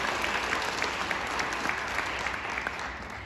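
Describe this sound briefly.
Audience applauding after a concert band's piece ends: a brief hush.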